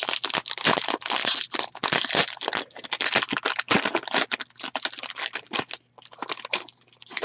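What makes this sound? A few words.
foil wrapper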